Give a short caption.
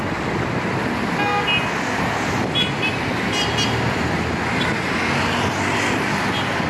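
Busy road traffic at night, a steady wash of cars passing, with short horn toots several times.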